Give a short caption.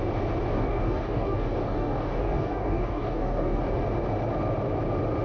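Jet engine and airflow noise heard inside an F/A-18 Hornet's cockpit during its takeoff roll and climb-out from its twin turbofans: a loud, steady rumble with a thin, high whine running over it.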